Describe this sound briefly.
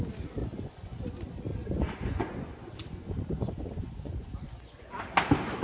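Gunfire in the streets: several sharp cracks scattered through.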